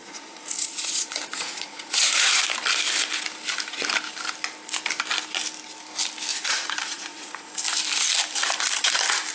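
Plastic blister pack crinkling and its cardboard backing tearing as it is pried open by hand, in several bursts with small clicks and rustles between them.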